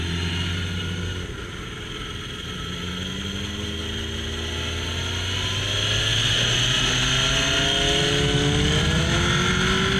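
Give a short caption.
Honda CBR954RR's inline-four engine heard from on board at track speed, revving up hard through the gears in a series of rising sweeps, with wind rush over the bike.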